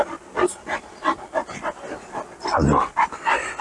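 Large shepherd dog panting in short, quick breaths.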